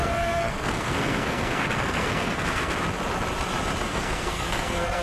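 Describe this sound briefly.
Tuned Derbi 50cc two-stroke engine running at high revs.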